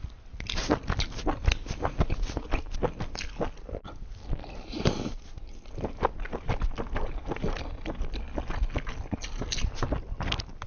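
Close-miked chewing and biting of soft stuffed steamed buns, a dense, irregular run of wet mouth clicks.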